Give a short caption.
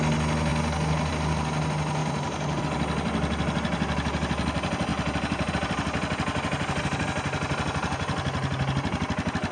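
Suzuki DR650's 644 cc single-cylinder four-stroke engine idling steadily.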